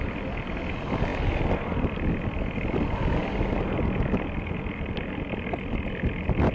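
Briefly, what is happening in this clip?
Wind buffeting a bicycle-mounted camera's microphone over road and tyre rumble, with scattered sharp clicks.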